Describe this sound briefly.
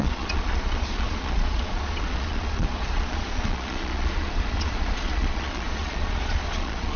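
Steady low background rumble with occasional short metallic clicks and knocks of a wrench working a welded-on exhaust stud on a cast aluminium LSX cylinder head.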